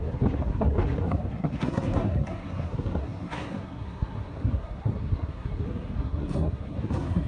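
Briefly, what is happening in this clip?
Automated side-loader garbage truck collecting a trash cart: the diesel engine runs under load with a steady hydraulic whine as the arm grabs, lifts and dumps the cart, with repeated clanks and thuds of the cart and falling trash.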